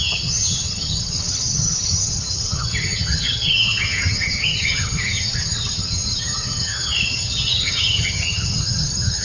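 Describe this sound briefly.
Steady, high-pitched insect chorus of crickets or cicadas.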